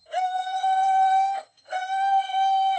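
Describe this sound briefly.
Conch shell blown in two long steady blasts, one right after the other, each dropping in pitch as it dies away, sounded as the Pongal milk pot boils over.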